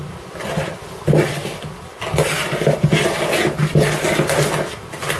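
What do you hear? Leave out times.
Wooden spoon stirring flour into a stiff creamed fat-and-sugar mixture in a plastic mixing bowl: irregular scraping and clicking with dull knocks of the spoon against the bowl.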